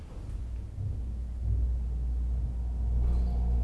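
A Schindler 330A roped hydraulic elevator starting up: the pump motor sets in with a low hum that builds about a second in and then holds steady as the car begins to rise.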